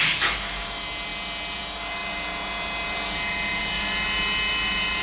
Margarethenhöhe, Essen, Deutschland - essen, laubenweg, tram station
An der Strassenbahnhaltestelle Laubenweg - Der Klang der Ankunft einer Bahn, ein kurzer Halt, die Weiterfahrt. Der Klang verschwindet im allgemeinen Rauschen des Stadtverkehrs.
At a tram station - the arrival of the tram, a short stop and the departure fading into the city traffic sound.
Projekt - Stadtklang//: Hörorte - topographic field recordings and social ambiences